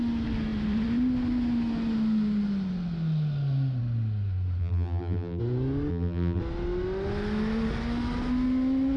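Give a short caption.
Kawasaki Z750's inline-four engine running through a carbon exhaust with the dB killer removed, heard from on the bike while riding. The engine note climbs and falls again and again as the throttle opens and closes through the bends.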